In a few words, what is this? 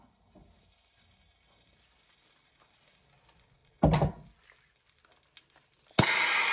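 gas torch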